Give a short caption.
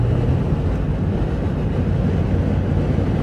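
Steady road noise inside a vehicle cabin at highway speed: an even hum of engine and tyres.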